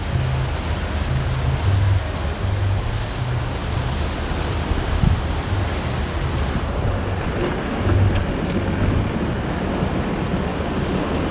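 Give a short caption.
Steady wind rumbling on the microphone over the wash of the sea.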